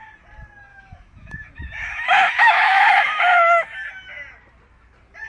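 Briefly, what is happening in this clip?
Several roosters crowing one after another, some crows overlapping.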